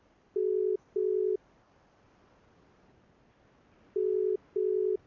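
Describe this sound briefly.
Telephone ringing tone.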